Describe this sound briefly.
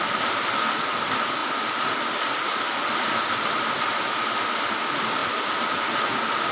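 Heavy rain falling steadily, an even hiss with a steady tone running through it.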